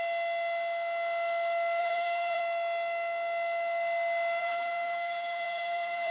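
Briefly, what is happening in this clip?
RSH-10 "Thunderbeam" outdoor warning siren sounding a steady alert tone.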